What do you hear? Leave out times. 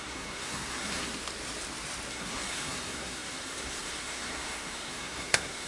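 Steady rushing of wind and lake waves.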